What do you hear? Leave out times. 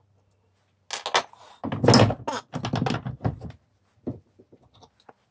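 Clatter of hard objects being handled.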